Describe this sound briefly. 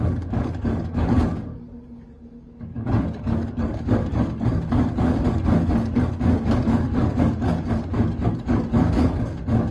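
JUKI LG-158 double-needle walking-foot lockstitch machine sewing through eight layers of denim at high speed: a rapid, even stitch-by-stitch knocking over a motor hum.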